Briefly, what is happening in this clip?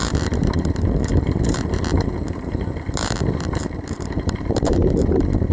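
Riding noise picked up by a bicycle-mounted camera: wind on the microphone and tyre rumble on asphalt, with irregular small clicks and rattles from the bike and mount over the road surface.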